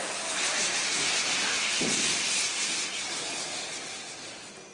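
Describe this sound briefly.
Fine 120-grit sandpaper rubbed by hand over a yacht hull's epoxy and Jotamastic coating, in repeated scratchy strokes that take down the lumps before the next coat.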